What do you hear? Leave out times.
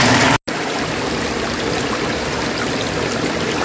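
Shallow forest stream running over rocks and bamboo tubes, a steady rush of water.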